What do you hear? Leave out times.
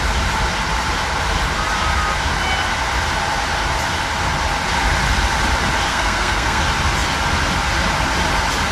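Regional passenger train running at speed, heard from inside the carriage: a steady rumble of wheels on the track with a steady whine over it.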